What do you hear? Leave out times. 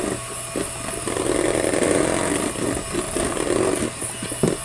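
Electric hand mixer running, its beaters whisking a chocolate mixture in a stainless steel bowl.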